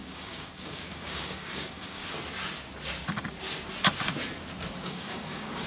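Hands palm-rolling and pressing a log of yeasted bread dough on a floured wooden worktop: soft repeated swishes and pats, with a single sharp click about four seconds in.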